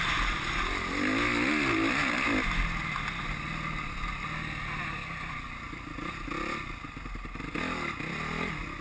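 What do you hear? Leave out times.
2010 Honda CRF250R's single-cylinder four-stroke engine revving up and down as the dirt bike is ridden.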